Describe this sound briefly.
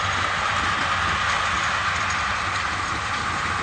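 Claas Lexion 760 TT combine harvester working through standing maize with a 9-row Geringhoff corn header. A steady low engine drone with a steady high whine running over it.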